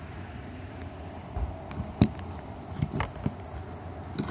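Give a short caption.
Close-up handling noise.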